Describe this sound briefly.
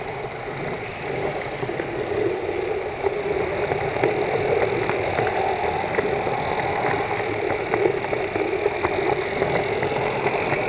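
HO scale 4-4-0 model steam locomotive running along the track.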